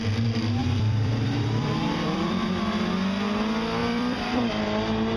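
Rally car engine accelerating hard, its pitch climbing steadily, with a brief dip at a gear change about four and a half seconds in before it climbs again.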